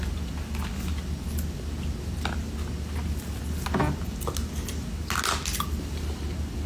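Scattered light clicks and taps of chopsticks against a plastic takeout food tray, with one sharper clatter about five and a half seconds in, over a low steady room hum.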